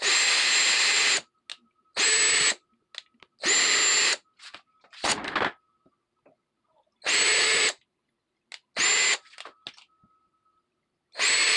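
Bauer 20V cordless drill driver drilling mounting holes through a medicine cabinet's thin back panel, running in seven short runs of about half a second to a second each with a steady high motor whine, stopping in between.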